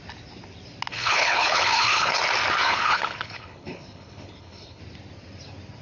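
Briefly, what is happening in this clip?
Plastic toy dump trucks moved over brick rubble and gravel, their wheels scraping and rattling on the stones. There are three bursts.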